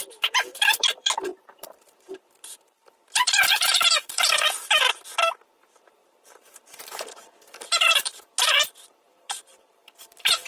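A man's talking played back sped up, high-pitched and garbled, in three short bursts with pauses between.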